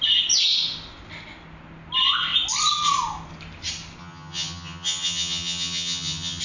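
Javan myna bathing in a shallow metal pan of water, splashing in several bursts, with a short call about two seconds in and a fast flutter of wet wings toward the end.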